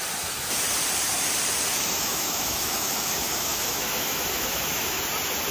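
Steady rushing of a tall waterfall, water pouring down from a height; it grows a little louder less than a second in.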